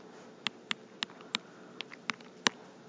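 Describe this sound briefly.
Stylus tapping on a tablet screen while handwriting numbers.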